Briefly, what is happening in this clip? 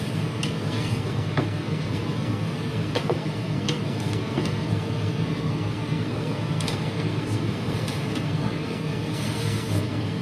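Metal slotted spatula stirring goat meat chunks in a large pan, scraping and giving a few sharp clinks against the pan, over a steady low hum.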